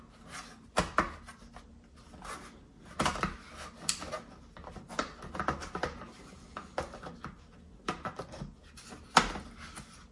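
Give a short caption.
Hard plastic clicks, knocks and scrapes as a laptop battery pack is handled and pushed into place in the underside of a Sony Vaio laptop on a wooden table.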